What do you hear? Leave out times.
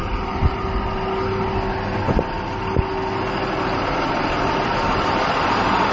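Diesel engine of a motor grader running with a steady note, growing gradually louder as the machine comes closer.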